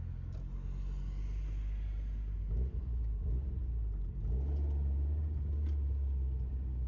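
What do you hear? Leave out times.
Nissan Pulsar GTi-R's turbocharged four-cylinder engine and exhaust heard from inside the cabin, a steady low drone at low revs while moving slowly.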